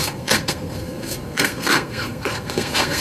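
A tarot deck being shuffled by hand: a string of short card rustles and sharp snaps at uneven intervals, the loudest about a second and about one and a half seconds in.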